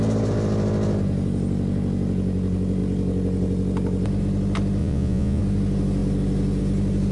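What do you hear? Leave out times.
Toyota GT86's flat-four engine firing up on a cold start.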